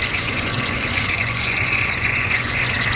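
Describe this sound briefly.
Fine jets of water from hypodermic needles falling and splashing into the collecting vessel of a water-drop charge generator: a steady trickling hiss.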